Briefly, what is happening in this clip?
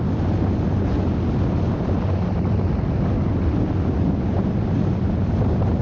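Snowmobile engine running.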